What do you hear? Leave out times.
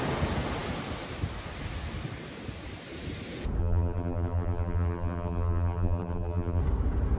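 Ocean surf breaking and washing up the beach in repeated swells, with wind buffeting the microphone.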